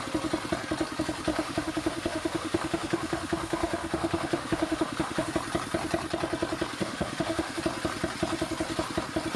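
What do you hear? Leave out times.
Engine of a belt-driven circular sawmill running steadily with a fast, even pulse, while the saw blade rips mahogany boards.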